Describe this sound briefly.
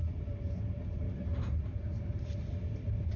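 Steady low rumble of an Enterprise passenger train coach running along the track, heard from inside the carriage, with a faint steady hum over it.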